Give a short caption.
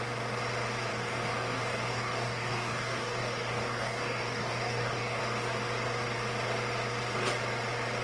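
Home-movie film projector running.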